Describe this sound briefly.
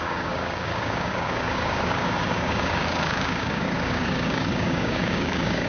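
Air-ambulance helicopter coming down to land and running on the ground, a loud steady rotor and engine noise with a low hum.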